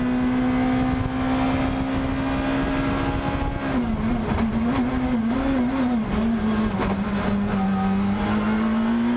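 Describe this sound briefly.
Škoda Fabia S2000 rally car's 2.0-litre four-cylinder engine heard from inside the cockpit, held at high revs under full throttle with quick gear changes.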